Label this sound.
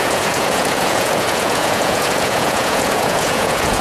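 rain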